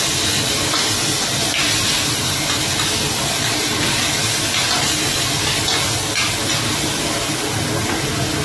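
Onion and tomato frying in oil in a stainless steel pot: a steady sizzle, with a few light clicks as a spoon stirs against the pot.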